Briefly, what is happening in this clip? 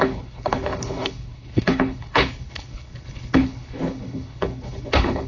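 A white Apple USB-C charge cable being uncoiled and handled: quiet rubbing and sliding of the cable against itself and the fingers, with many scattered light taps and clicks as it knocks on a wooden tabletop.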